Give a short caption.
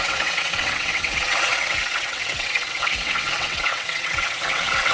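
Fresh curry leaves sizzling and spitting in hot oil with crackling mustard and cumin seeds in a steel kadhai.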